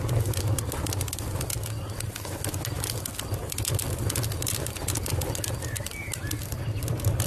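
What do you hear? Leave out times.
Wood fire crackling: many scattered sharp pops and snaps over a steady low rumble, with birds calling faintly in the background.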